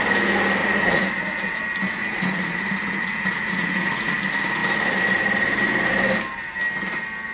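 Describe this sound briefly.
Thermomix TM6 motor driving the Cutter attachment's grating disc on the thick-grate setting, a steady high whine over a lower hum, as cucumber is pressed down the feed tube and grated.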